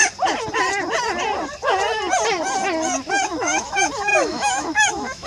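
A litter of young puppies whining and squealing, many high, wavering calls overlapping without a break, with a brief louder, deeper sound near the end.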